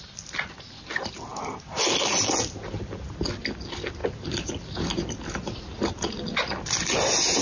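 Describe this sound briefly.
Close-up eating sounds: black bean noodles slurped up in several long sucks, with wet chewing and smacking in between.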